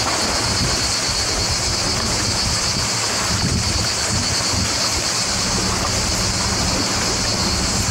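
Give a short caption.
Steady high-pitched buzzing of an insect chorus, over a low uneven rumble of wind on the microphone.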